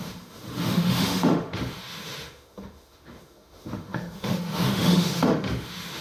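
Microfiber flat mop pad pushed through the plastic squeeze slot of its bucket, scraping against the slot's wiper edges. There are two long scraping strokes, each ending in a short squeak.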